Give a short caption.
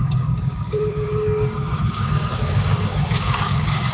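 A car's engine idling steadily, heard from inside the cabin while the car waits at a junction.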